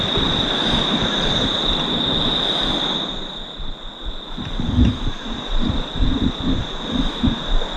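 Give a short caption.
Steady, shrill insect chorus.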